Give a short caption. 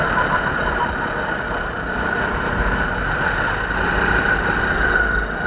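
Go-kart engine heard from on board the kart while it laps the track, its pitch slowly rising and falling as the throttle opens and closes.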